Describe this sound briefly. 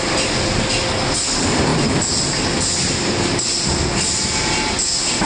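Loud, steady noise of an automatic steel floor-panel production line, its sheet-feeding and press machinery running with a regular clatter and a high whine.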